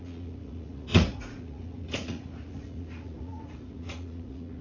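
Canless LED recessed light being pushed up into its ceiling hole: a sharp snap about a second in as its spring clips catch, then a few lighter clicks and taps of the trim against the ceiling. A steady low hum underneath.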